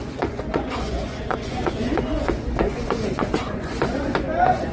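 Knife chopping on a wooden cutting board in a steady, quick rhythm of about three strokes a second.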